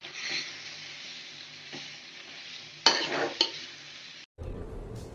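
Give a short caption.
Chicken pieces in masala sizzling in a metal pot while being stirred, with the spoon knocking and scraping against the pot several times.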